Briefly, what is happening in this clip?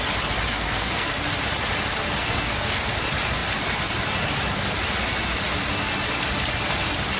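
Steady splashing of a rock fountain: water jets rising among upright flagstone slabs and falling back onto the stone.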